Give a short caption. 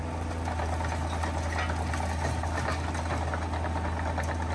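Kubota KX-033 mini excavator's diesel engine running steadily, with scattered sharp knocks and clunks from the machine now and then.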